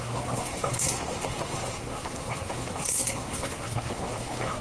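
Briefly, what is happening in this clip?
Ivy gourd curry in coconut gravy simmering in a pot on a gas flame: steady bubbling with many small pops, and a few brief hisses.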